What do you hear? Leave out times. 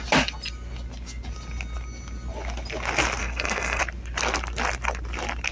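A large dog nosing along the carpet.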